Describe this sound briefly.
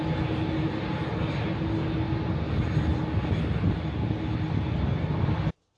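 Jet airliner engines running at an airport apron.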